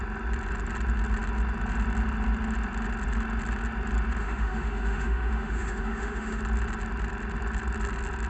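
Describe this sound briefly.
Vehicle driving on a gravel road: a steady engine hum over a constant low rumble from the tyres and road, unchanging throughout.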